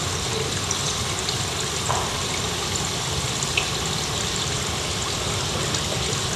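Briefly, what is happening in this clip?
Two pyrotechnic fountains spraying sparks with a steady rushing hiss, with a couple of faint clicks.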